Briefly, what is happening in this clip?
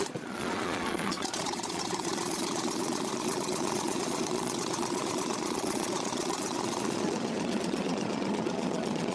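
Franklin O-540-7 eight-cylinder aircraft engine of a Northrop N9MB flying wing, freshly started and running at a ground run-up, turning a pusher propeller. It runs loud and steady, with the engine speed shifting briefly a couple of times.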